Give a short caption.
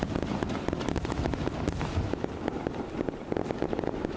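Aerial fireworks display: a dense barrage of shell bursts, booms and crackling.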